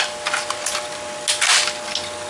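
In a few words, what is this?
laptop parts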